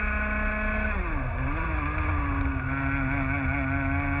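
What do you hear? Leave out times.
125cc two-stroke TAG kart engine at race pace, heard onboard.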